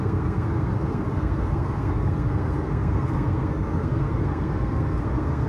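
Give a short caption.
Steady in-flight cabin noise of an Airbus A220-300: a constant rumble of airflow and the Pratt & Whitney PW1500G geared turbofan engines, with no change in pitch or level.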